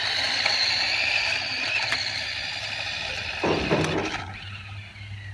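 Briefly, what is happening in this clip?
Radio-controlled toy car's motor and gears whining as it is driven, rising and falling with the throttle and dropping out briefly a few times.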